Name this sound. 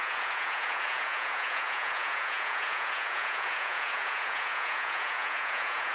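applause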